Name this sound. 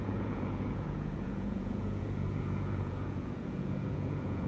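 helicopter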